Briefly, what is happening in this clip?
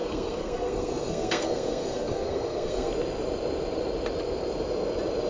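LP gas burner in a Trangia 25 stove running steadily under a lidded pot of water at a rolling boil, a steady rushing hiss.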